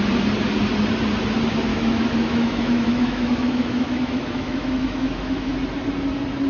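Rubber-tyred Paris Métro line 14 train pulling out of the station, its motor whine rising slowly in pitch as it speeds up, over a steady rolling rumble.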